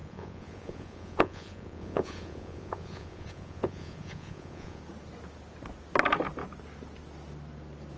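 Wooden stir stick tapping and scraping while two-part wood filler is worked into a rotted railing end: a few sharp taps, the loudest about a second in, over a steady low hum. A short pitched sound comes about five and a half seconds in.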